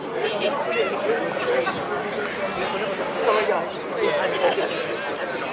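Indistinct chatter of several spectators' voices talking among themselves.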